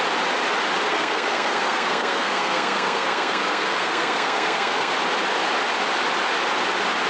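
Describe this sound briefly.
Steady, even hiss that does not change throughout, with a few faint low thumps here and there.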